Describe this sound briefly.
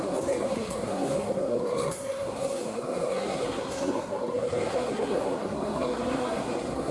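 Long string of autorack freight cars rolling past close by: steady wheel-on-rail noise with a continuous squealing wheel tone and scattered clicks from the wheels.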